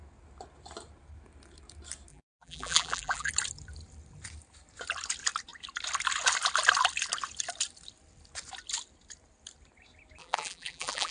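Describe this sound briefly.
Water being poured and splashing, in separate bursts.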